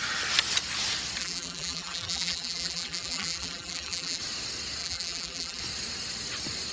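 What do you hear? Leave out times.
A steady hiss.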